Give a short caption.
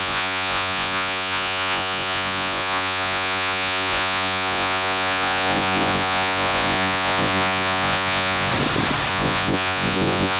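Heavy rain hissing steadily, with the diesel engine of a GM GR-12 locomotive running as it pulls slowly out with its train.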